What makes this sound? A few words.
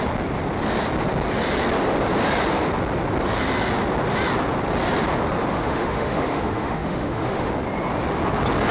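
wind noise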